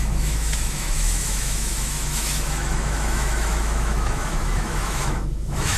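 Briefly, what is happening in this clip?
Car wash water jets spraying across the windshield and body, heard from inside the car as a dense hiss over a steady low rumble.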